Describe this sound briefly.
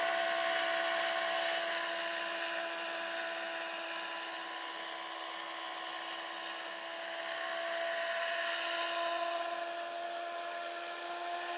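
Electric-powered NH-90 scale model helicopter with a 1.85 m rotor in flight: a steady electric motor whine made of several held tones over the rotor noise.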